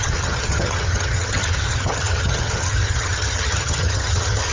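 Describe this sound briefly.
Log campfire burning.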